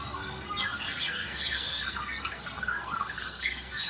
Los Ceibos, Guayaquil, Ecuador - WLD 2013: Árbol de tilingos (Tilingo trees)
Author: Juan José Ripalda
Location: Los Ceibos, calle Dr. Carlos Alberto del Río
Equipment: Tascam DR-07 mk II / Soundman OKM Binaural
Everyday at 6 am and 6 pm, birds from all over the city of Guayaquil gather in specific trees to form a choir of indistinct yet rich tonalities. In the neighborhood of Los Ceibos, tilingo birds find cane trees to complete their mystic hours.
Provincia del Guayas, Ecuador, March 2013